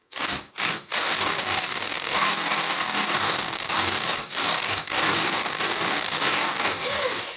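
14.4 V cordless drill/driver running against a clamping knob on a low torque setting, with vibration applied, to try to shake loose a knob that sits on an axial bearing. Two short bursts come first, then about six seconds of nearly continuous running with brief dips.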